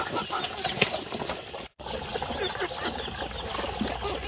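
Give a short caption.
Piglets, Muscovy ducks and chickens eating together at a feed trough: a dense, steady clatter of chomping, slurping and pecking with scattered animal calls.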